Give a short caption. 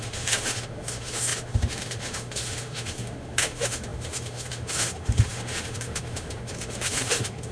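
Plastic trading-card pack wrappers crinkling and tearing as 2015 Bowman Baseball packs are ripped open, with cards rustling as they are handled.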